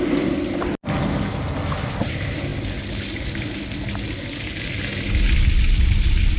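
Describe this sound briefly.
Pressure-washer spray hitting a pickup's tailgate and bumper and water pouring off into the wash pit, over a steady low hum.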